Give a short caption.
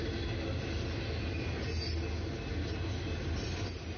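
Autorack freight cars rolling past: a steady rumble of steel wheels on rail, with a thin wheel squeal and scattered clanks.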